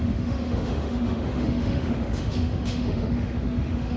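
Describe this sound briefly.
Double-stack container freight cars rolling past on the rails, a steady heavy rumble of steel wheels with a constant low hum.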